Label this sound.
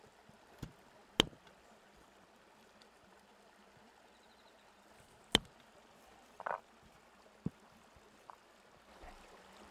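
knife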